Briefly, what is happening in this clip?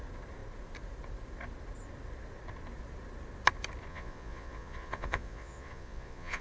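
Scattered sharp clicks and taps from a blue tit feeding at a seed feeder, pecking at seeds and shifting its feet on the tray.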